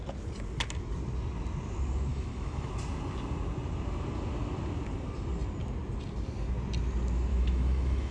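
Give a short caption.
Wind rumbling on the microphone.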